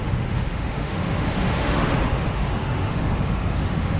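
Wind buffeting the microphone of a camera on a moving bicycle, over the steady hiss of tyres on a wet road and traffic alongside. The hiss swells briefly about halfway through.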